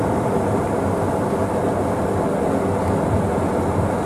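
Steady running noise of a night-train passenger coach on the move, heard from inside: an even rumble of wheels on the rails with no change in pace.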